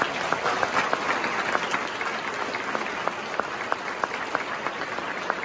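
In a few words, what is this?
audience applause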